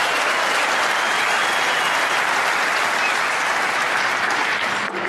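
Large arena crowd applauding a century break at the snooker table, the clapping easing off slightly. Near the end there is a sharp click, a snooker ball being struck by the cue.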